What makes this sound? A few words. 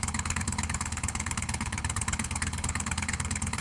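motorcycle engine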